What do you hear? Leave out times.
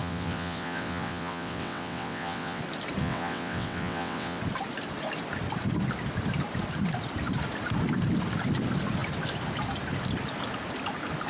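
Thin streams of water from a stone fountain's spouts splashing steadily into a stone trough, a continuous trickling hiss.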